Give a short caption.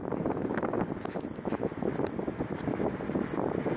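Wind buffeting the microphone: a loud, rough, gusty rumble that flutters up and down throughout.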